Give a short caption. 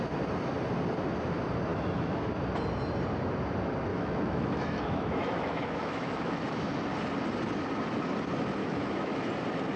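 Moving train heard from an open carriage window: a steady rumble of wheels on track with clickety-clack over the rail joints and a little wheel squeal.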